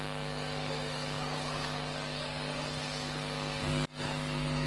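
Steady electrical mains hum and buzz, cut off briefly about four seconds in and then resuming slightly louder.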